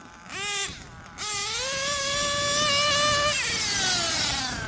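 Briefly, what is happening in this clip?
Nitro engine of a Mugen MBX5T RC truggy (a JPX .28 on a tuned pipe), run at full throttle in repeated bursts.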